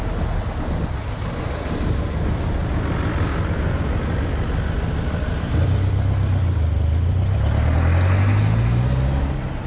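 Jeepney's diesel engine running while it drives, with road and tyre noise. About halfway through the engine grows louder and its low hum climbs slightly in pitch as it pulls harder, then eases just before the end.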